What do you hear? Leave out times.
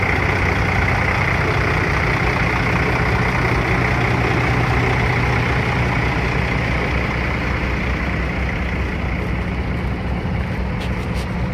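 Freightliner semi truck tractor's diesel engine idling steadily.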